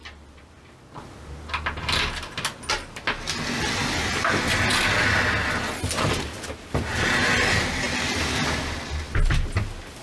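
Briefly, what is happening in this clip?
Handling noises at a front door: sharp clicks and knocks of the door and keys, and stretches of rustling from a shopping bag being carried and set down.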